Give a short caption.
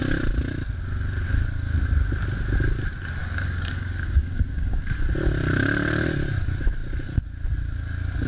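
Racing ATV engine running hard and repeatedly revving up and easing off under load, with clattering and scraping from the rough ground.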